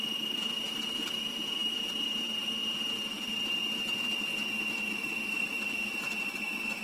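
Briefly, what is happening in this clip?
Electric stand mixer's motor kneading pizza dough, running very loud with a steady high whine.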